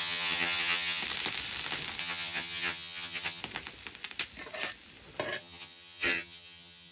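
Hot dark oil poured from a small metal pot onto a large pot of cooked rice sizzles, fading away over about four seconds, with the scrape and clink of a metal slotted ladle. A sharp metal clank stands out about six seconds in.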